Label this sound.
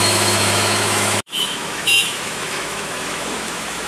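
truck engine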